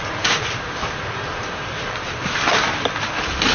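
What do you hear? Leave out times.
Cotton saris rustling as they are unfolded and spread out on a floor.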